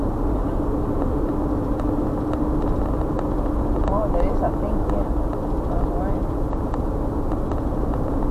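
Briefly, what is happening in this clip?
Steady road and engine noise inside a car's cabin cruising at about 35 mph, with a steady low hum.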